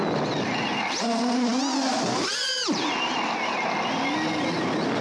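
Small FPV quadcopter's brushless motors and propellers (Xing 1404 4600kv on 4S) whining over a steady rush of air. The pitch rises and falls with the throttle, with a quick high surge and drop about two and a half seconds in.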